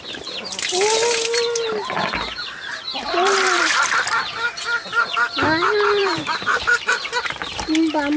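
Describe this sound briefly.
Hens clucking.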